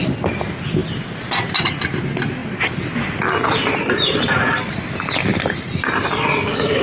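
Steel ladle stirring milk in an aluminium kadai, scraping and clinking against the pan, with a few sharp metal knocks. Birds chirp faintly in the background.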